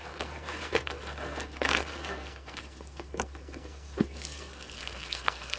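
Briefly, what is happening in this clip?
Concrete mix being worked by hand in a plastic tub while a garden hose runs water into it: irregular scrapes and clicks over a steady wash of noise.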